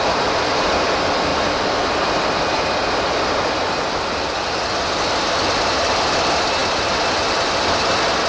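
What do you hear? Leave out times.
Sulzer 12LDA28 twelve-cylinder turbocharged diesel engine running steadily, heard loud and close from inside the locomotive's engine room.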